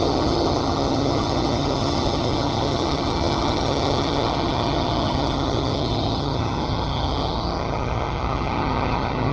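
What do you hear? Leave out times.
iQ dry-cut masonry saw running, its diamond blade cutting through a concrete coping stone over the steady hum of the motor and built-in dust vacuum.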